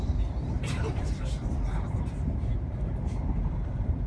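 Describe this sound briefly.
Steady low rumble of a moving ScotRail passenger train heard from inside the carriage, with scattered clicks and rattles.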